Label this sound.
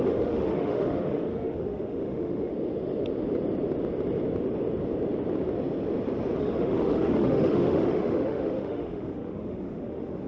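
surf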